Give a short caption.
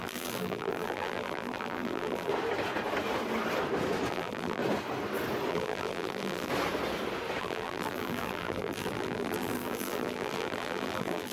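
Canadian Pacific freight cars rolling past close by at speed: a steady rumble of steel wheels on rail, with repeated clicks as the wheels cross the rail joints.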